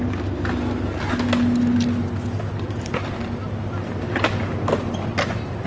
Part three of soundwalk in Woodland Park for World Listening Day in Seattle Washington.